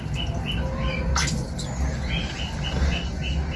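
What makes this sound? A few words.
bird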